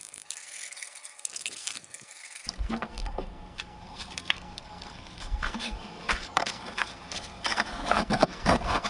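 Hardened lumps of Portland cement scraped and crumbled through a wire mesh screen with a trowel and gloved hand: a run of gritty scrapes and light clicks, with a scoop also scraping inside the bucket.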